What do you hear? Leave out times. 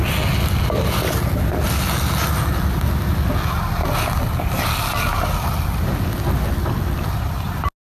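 A wooden spoon stirring chicken and chopped onions in a clay cooking pot, with scattered short clicks and scrapes of the spoon against the pot. A steady low wind rumble on the microphone runs underneath.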